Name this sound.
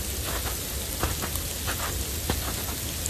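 footsteps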